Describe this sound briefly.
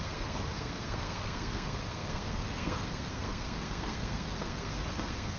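Steady wind rumble on the microphone, with an even hiss above it and no distinct events.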